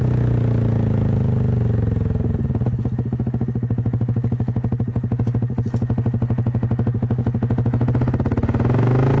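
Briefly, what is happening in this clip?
Honda Monkey 125's single-cylinder four-stroke engine running through an Aodonly Racing high-mount exhaust, heard close to the silencer while riding.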